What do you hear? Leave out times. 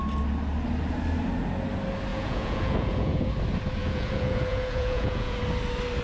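City buses running on natural gas (CNG) drive past and climb a steep road one after another, their engines running with a low rumble.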